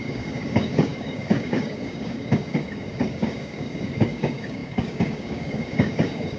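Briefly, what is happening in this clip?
Wheels of passing container flat wagons clattering over rail joints.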